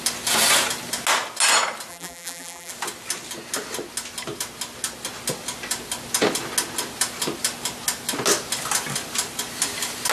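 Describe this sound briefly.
Metal spoon scraping and clinking against a foil-lined baking pan, plates and a serving bowl in scattered strokes, as pan drippings are spooned over fish and asparagus is served. A faint steady ticking runs underneath.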